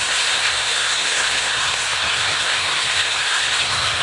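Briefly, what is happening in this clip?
Stir-fry of pork, shrimp, squid and holy basil sizzling steadily in a hot wok.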